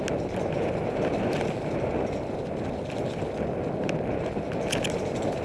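Mountain bike riding down a dirt singletrack, heard through an action camera's microphone: a steady low rumble from the ride, with scattered sharp clicks and rattles from the bike.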